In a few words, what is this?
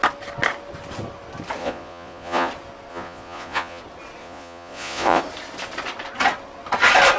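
fiberglass rubbing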